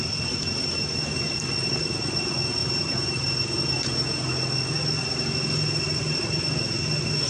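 A steady high-pitched whine held at one pitch, over a low, even rumble. A faint click comes about three and a half seconds in. No cries or calls break the drone.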